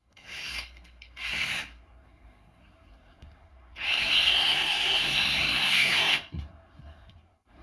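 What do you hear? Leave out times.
Makita cordless drill boring into the timber bottom plate of a stud frame, re-drilling a bolt hole. It runs in two short bursts.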